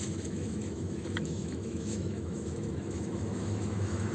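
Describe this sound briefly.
Minibus driving along a street, heard from inside the cabin: a steady low engine hum under road rumble.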